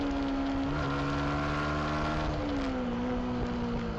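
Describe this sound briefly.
Yamaha YZF R125's single-cylinder four-stroke engine running hard at high revs, heard from on board. The pitch dips briefly and climbs back several times.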